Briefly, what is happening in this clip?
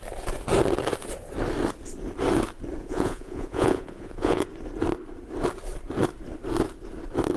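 Close-miked biting and chewing of refrozen ice chunks: a fast, continuous run of sharp crunches.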